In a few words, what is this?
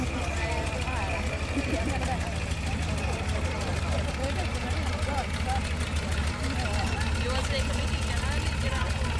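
race car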